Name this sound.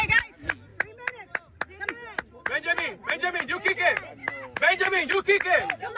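clapping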